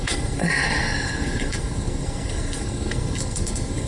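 A mail package being torn open and handled: one sharp snap about a quarter second in, then faint crinkling and small clicks that grow busier near the end.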